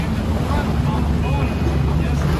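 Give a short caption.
Boat motor running steadily while under way: a constant low drone, with wind and water noise.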